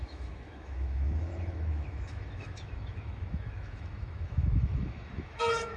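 Metro electric suburban train approaching in the distance and sounding one short horn blast nearly five and a half seconds in, over a low rumble.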